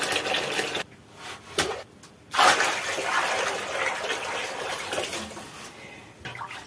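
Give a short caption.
Water poured from an aluminium kettle in a thin steady stream, splashing into a large aluminium bowl of liquid.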